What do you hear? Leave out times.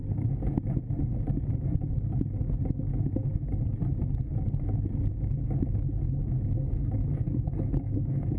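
Mountain bike riding over a leaf-covered dirt trail: a steady low rumble of tyres and frame vibration, with a few sharp knocks from bumps.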